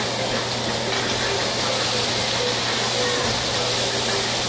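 Fajita meat sizzling steadily in a hot frying pan.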